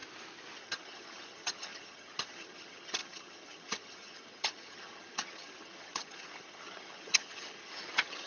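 Long-handled garden hoe chopping into soil in a steady rhythm: sharp strikes about every three-quarters of a second, over a faint steady hiss.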